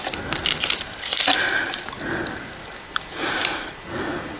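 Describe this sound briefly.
Hands handling a plastic toy robot while peeling sticker decals from their backing paper and pressing them onto its body: scattered light clicks and taps of plastic, with short rustles of paper and sticker backing.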